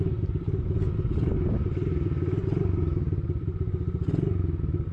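Small gas dirt bike's engine running steadily close by, a rapid even firing pulse, loud, with a few brief clicks and knocks over it.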